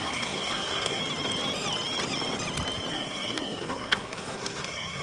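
Battery-powered ride-on toy motorcycle driving along: its small electric motor and gearbox whine steadily while the plastic wheels rumble over rough asphalt, with a sharp click about three and a half seconds in.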